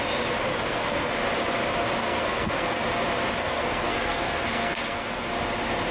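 Steady hum of a Keikyu 1500 series train car's air conditioning and onboard equipment, heard inside the car while it stands at a platform. There is a low thump nearly two and a half seconds in and a sharp click about four and a half seconds in.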